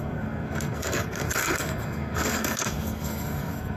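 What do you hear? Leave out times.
Small plastic paint cup and plastic stir stick handled by gloved hands, making a series of irregular light clicks and taps.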